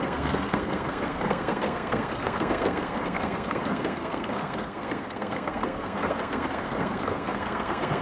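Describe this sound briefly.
Steady rain pattering on an umbrella, over the low rumble of city traffic and idling engines.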